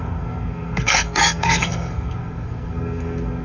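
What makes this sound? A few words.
dishes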